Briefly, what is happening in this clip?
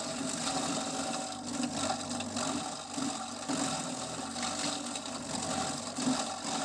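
Electric feed chopper (vegetable shredder) running steadily as zucchini is fed in and shredded. A continuous motor hum is mixed with the uneven noise of the vegetable being cut.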